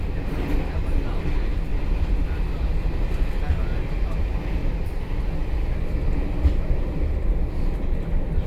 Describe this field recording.
from Yilan Station to Luodong Station, Binaural recordings, Zoom H4n+ Soundman OKM II